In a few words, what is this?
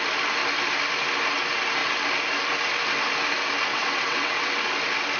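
lathe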